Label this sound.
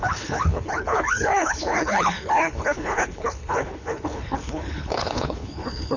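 puppy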